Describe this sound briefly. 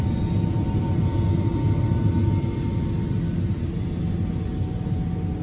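Steady low drone of cabin noise inside a Boeing 777-300ER in flight, from its GE90 jet engines and the air rushing past the fuselage, with a faint steady tone above it.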